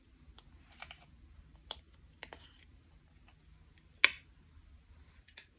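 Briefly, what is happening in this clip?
Slime being worked by hand, giving scattered small sticky clicks and crackles.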